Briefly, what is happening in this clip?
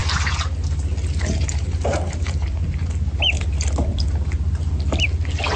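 Six-day-old Welsh Harlequin ducklings paddling and dabbling in a shallow metal tub of water: small splashes and drips, with a few brief, high peeps.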